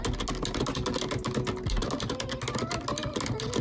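Typing on a computer keyboard: rapid, uneven key clicks.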